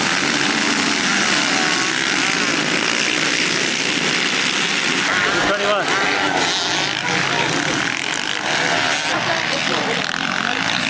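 Several motocross motorcycles racing, their engines revving up and down in rising and falling whines, with voices in the background.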